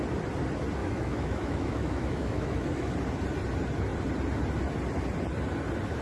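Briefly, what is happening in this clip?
Floodwater and rain making a steady, loud rushing noise, with a low rumble underneath.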